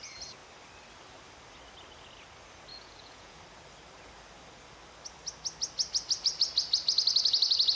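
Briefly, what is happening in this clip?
Wood warbler singing.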